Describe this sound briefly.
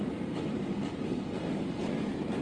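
A pack of Harley-Davidson V-twin motorcycles running together at idle, a loud, steady drone of many engines overlapping.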